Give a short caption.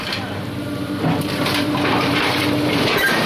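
Demolition excavator's steel bucket crushing and dragging through rubble of broken brick, concrete and twisted metal.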